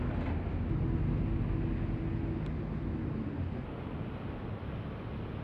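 Steady low drone of a ship's engines, giving way about three and a half seconds in to an even rushing of wind and churning water from the ship's wake.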